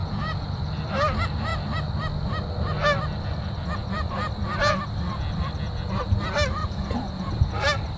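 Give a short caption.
Canada geese honking in flight: a steady stream of short, repeated honks from a small flock.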